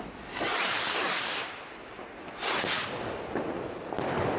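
Magnum Apollo ball-head firework rockets whooshing up on launch, twice, then a few sharp cracks from a crackling burst in the sky near the end.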